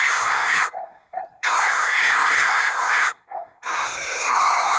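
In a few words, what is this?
dog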